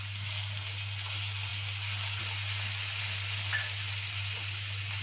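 Minced chard greens dropped into hot ghee and oil in a frying pan, sizzling steadily; the sizzle starts suddenly as the greens go in.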